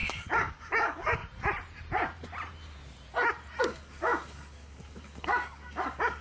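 A dog barking repeatedly: runs of short barks, about three a second, broken by brief pauses.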